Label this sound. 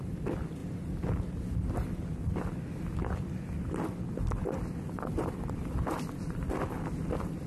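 footsteps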